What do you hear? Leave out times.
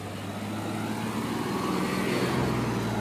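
Sonalika DI 45 RX tractor's diesel engine working hard as it pulls a trailer loaded with soil.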